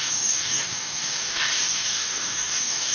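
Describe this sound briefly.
12 kW fiber laser cutter cutting 16 mm stainless steel plate: a steady hiss of assist gas jetting from the cutting nozzle, with a high whistle that wavers up and down as the head moves. A few short ticks sound along the way.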